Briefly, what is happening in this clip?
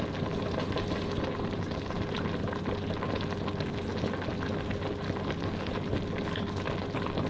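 A pot simmering on a gas stove: a steady, low crackling hiss with a faint steady hum underneath.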